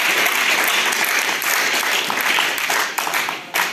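A roomful of students applauding, a dense steady clapping that thins into scattered single claps in the last second and dies away.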